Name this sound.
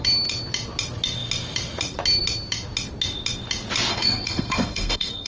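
kitchen timer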